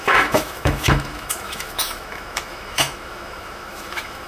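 A deck of tarot cards being handled and a card drawn and laid on a wooden tabletop: scattered sharp card snaps and taps, the loudest just after the start, thinning out after about three seconds.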